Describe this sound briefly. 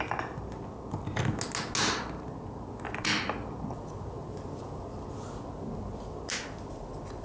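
Leather panels handled and metal snap buttons set with a bench hand press. Scattered sharp clicks and knocks of metal dies and button parts.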